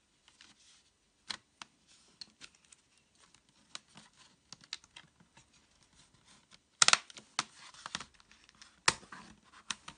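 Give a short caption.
Plastic bottom cover of a Packard Bell Dot S netbook handled and pressed down by hand, its plastic clicking and snapping in scattered sharp clicks.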